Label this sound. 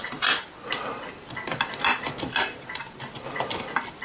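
calculator mechanism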